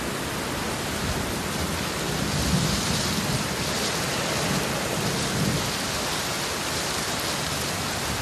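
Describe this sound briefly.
Steady heavy rain with thunder rumbling low several times.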